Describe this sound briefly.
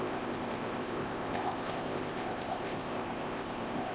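Wired Microsoft computer mouse clicking.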